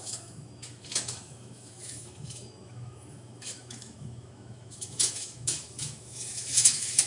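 Scattered sharp metallic clicks and scrapes of a screwdriver and wires being worked at a metal electrical outlet box, with a cluster of louder clicks in the last couple of seconds.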